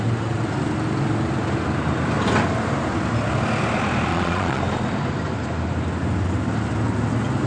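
Steady rushing of a blowtorch flame, used to heat a soldering iron for tinning a radiator leak, with a brief hiss about two and a half seconds in.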